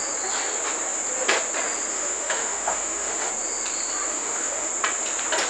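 Crickets trilling steadily, one high unbroken note, with a couple of faint knocks.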